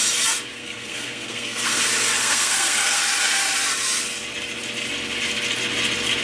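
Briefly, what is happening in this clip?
Band saw running and cutting pine as a box's outer tree-shaped profile is trimmed, a steady motor hum under the hiss of the blade in the wood.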